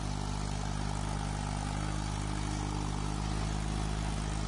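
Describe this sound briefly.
Mahindra Arjun 555 DI tractor's four-cylinder diesel engine running under load as the tractor works through deep paddy-field mud.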